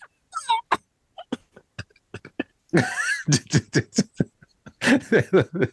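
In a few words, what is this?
laughter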